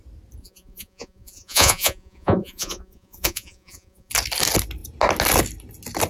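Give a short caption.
Sticky peeling and crackling as soft modelling clay is pulled off a plastic mould and pressed onto slime: irregular short snaps and clicks.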